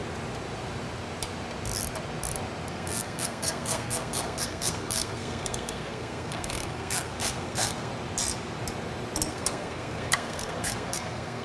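Ratchet wrench clicking in short runs of quick, sharp clicks as the bolts on a pump's foot support are run down, over a steady low hum.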